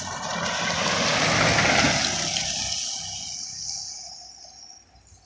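Mitsubishi box pickup driving past on a wet road: tyre hiss and spray over its engine, swelling to a peak about one and a half seconds in, then fading as it moves away round the bend.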